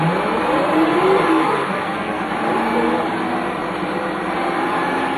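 Dennis Lance bus's Cummins 6CT six-cylinder diesel and ZF 4HP500 automatic gearbox under way, with the gearbox whine rising and falling in pitch several times over the engine's running.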